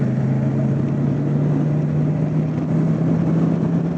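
Yamaha MT-10 SP's crossplane inline-four engine running while the bike cruises, its note rising slightly over the first couple of seconds and then holding steady.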